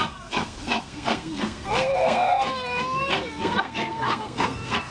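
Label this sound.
steam locomotive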